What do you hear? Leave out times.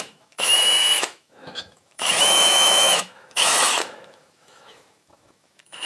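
Cordless drill run in about eight short bursts, several in pairs.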